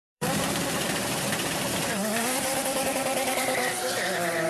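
After near silence, a drag car's engine cuts in suddenly about half a second in, held at high revs during a burnout, its pitch wavering and then climbing near the end.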